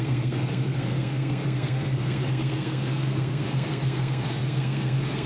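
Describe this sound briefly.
Steady low machine hum with an even hiss over it, unchanging throughout.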